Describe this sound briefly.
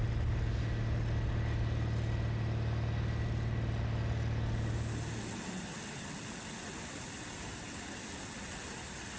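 Jet engine running on a flightline: a steady whine and hiss with a sustained high tone, the sound changing abruptly a few times between shots.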